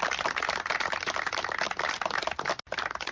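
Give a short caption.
A small seated audience applauding: many hands clapping at once in a dense, steady patter.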